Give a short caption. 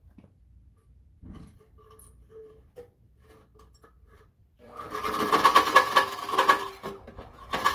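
Reciprocating saw cutting through the 1/8-inch steel of a mower deck, a loud run of rapid strokes over a steady whine. A few faint ticks come first as the blade is set in the cut.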